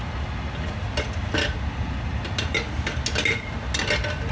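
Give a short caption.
Broth boiling in a pan on the hob.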